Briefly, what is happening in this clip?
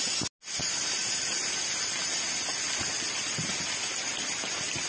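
Steady hiss of heavy rain falling, with a couple of faint ticks.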